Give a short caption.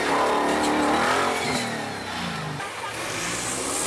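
Off-road race buggy's engine revving hard under load on a steep climb.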